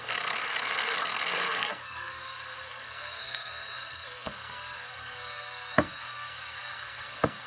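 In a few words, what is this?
rotary tool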